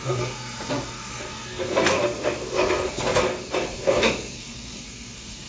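Electric hair clippers humming at the start, then falling away. About two seconds in comes a run of about six short bumps and rustles.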